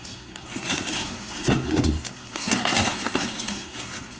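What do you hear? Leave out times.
Close rustling and small clicks from a child's snack and sleeve being handled right by the microphone.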